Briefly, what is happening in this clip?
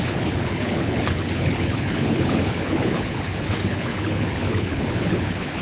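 Steady rain falling, with a low rumble underneath and a few sharp drop ticks.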